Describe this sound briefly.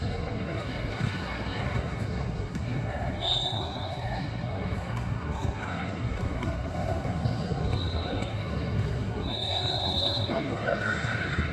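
Basketball bouncing on a gym's hardwood floor, with voices around the court.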